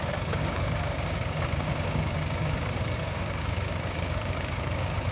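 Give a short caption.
JCB backhoe loader's diesel engine running steadily while its front bucket loads soil into a tractor trolley.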